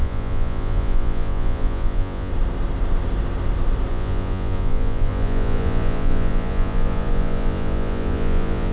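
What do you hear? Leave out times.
Cabin sound of a 1993 Toyota Coaster minibus on the move: its 1HD-T turbo-diesel inline-six running under way, with a heavy low rumble.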